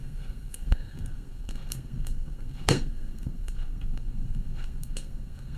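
Irregular sharp crackles and snaps from a stove heating a new stone pot of oil and water, over a steady low hum, with a louder snap about two and a half seconds in.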